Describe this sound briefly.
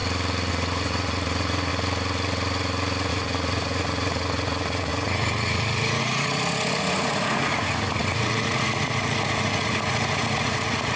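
Yamaha Phazer snowmobile engine on a Kolb Firestar ultralight, running and turning the propeller while it warms up just after starting, first at a steady idle.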